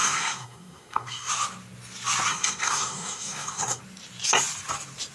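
Pages of a softcover book being turned and handled: faint paper rustling and sliding, with a sharper paper snap about four and a half seconds in.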